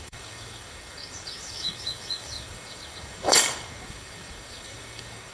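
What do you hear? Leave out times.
A golf tee shot.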